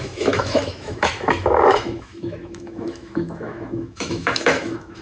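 A plastic scoop and detergent powder being handled: light clicks and knocks, with a short scraping rustle about two seconds in, as powder is scooped and poured into a washing machine's detergent drawer.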